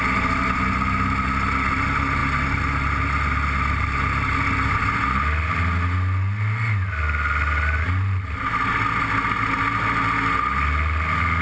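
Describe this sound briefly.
DSP XK600 autocross car's engine heard onboard.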